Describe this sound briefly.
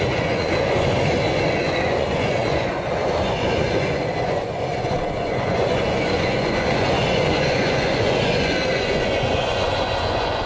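A train passing close by.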